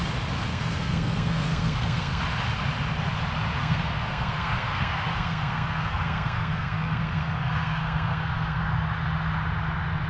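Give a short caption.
Airliner's engines running loud and steady, with a held low hum.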